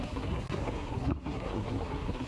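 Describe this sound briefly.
Mountain bike descending a rough downhill trail: wind buffeting the camera microphone over the rumble of knobbly tyres on dirt and rocks, with frequent knocks and rattles from the bike.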